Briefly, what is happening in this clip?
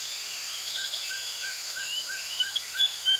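Recorded outdoor nature ambience: many birds chirping and trilling over a steady high-pitched drone.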